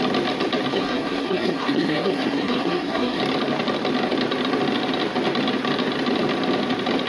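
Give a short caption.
Water at a rolling boil in a stainless steel saucepan, bubbling steadily, with a fast, even rattle of the eggs knocking against the pot.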